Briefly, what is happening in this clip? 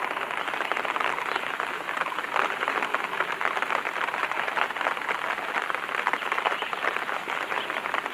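Wet scrubbing and splashing as gloved cotton hands wash an exhumed skull in a bucket of water, a steady crackle of fine drips and rubbing.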